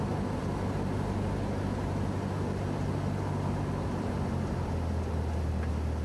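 Cessna 172S's 180 hp four-cylinder Lycoming engine and propeller running steadily, heard in the cockpit, its note dropping a little about four and a half seconds in.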